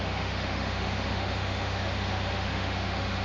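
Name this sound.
boat engine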